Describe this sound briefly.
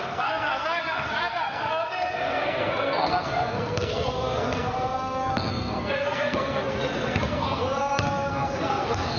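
A basketball dribbled and bouncing on a hardwood gym floor during a game, with voices calling out across the court, all echoing in a large sports hall.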